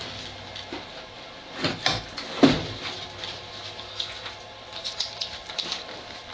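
NxStage dialysis machine's cartridge door being swung open by its lever, with a few clunks and knocks about two to three seconds in. Lighter clicks follow a few seconds later.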